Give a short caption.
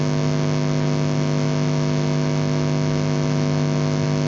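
Steady electrical mains hum with a faint even hiss underneath, the noise floor of a cassette tape transfer playing on with no programme.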